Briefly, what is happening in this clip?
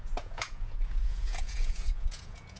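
Handling noises from working pipe wrap tape onto foam pipe insulation: scattered sharp clicks and crackles, with bouts of low rumbling handling noise.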